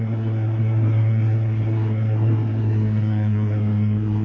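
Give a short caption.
Wind gusting on the microphone over a low steady hum.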